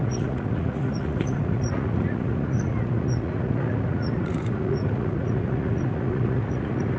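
Common kingfisher calling faintly: a dozen or so short, high peeps spaced irregularly, over a low steady hum, with one brief click about four and a half seconds in.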